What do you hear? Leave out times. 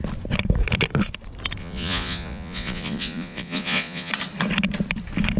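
Irregular clicks, knocks and rustles of someone walking on a dirt-and-gravel path, with a camera being handled.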